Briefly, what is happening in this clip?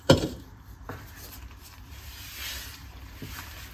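Water poured into a bowl of flour and stirred in for bread dough, a utensil scraping and knocking against the bowl now and then.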